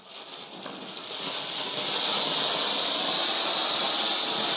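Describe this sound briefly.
An Anil-brand anar (flower-pot fountain firework) burning.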